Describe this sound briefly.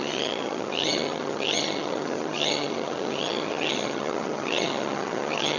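Steady rush of wind through pine trees.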